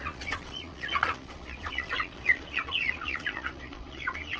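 A flock of three-month-old chickens making many short, high, falling peeps and clucks as they crowd round a feeder.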